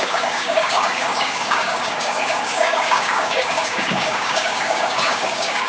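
Steady trickling, splashing water in a turtle tank, with many small irregular splashes and bubbles throughout.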